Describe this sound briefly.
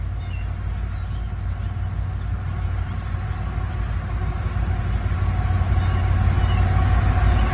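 CSX diesel freight locomotives approaching, their engine rumble growing steadily louder.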